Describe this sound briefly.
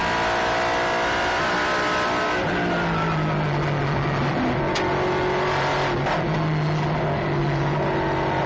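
Nissan GT-R GT1 race car's engine at full race pace, heard from inside the cockpit. The note climbs and steps down through repeated gear changes.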